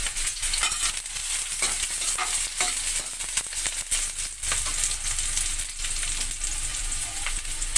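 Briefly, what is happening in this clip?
Red onion and garlic sizzling in hot oil in a stainless steel wok: a steady hiss full of small pops and crackles.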